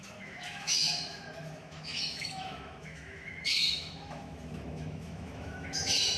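A 24-day-old lovebird chick giving short, high-pitched calls, about five of them a second or so apart, the last one doubled. A faint steady low hum runs underneath.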